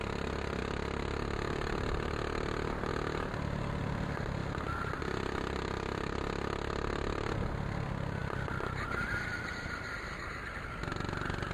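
Go-kart engine heard from on board, running steadily, its note changing and rising again as the kart lifts and accelerates through the corners. Two short clusters of sharp clicks come in, one near the middle and one about two-thirds through.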